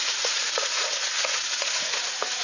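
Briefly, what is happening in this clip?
Chopped onion sizzling in hot mustard oil in a non-stick kadai, stirred and scraped with a wooden spatula.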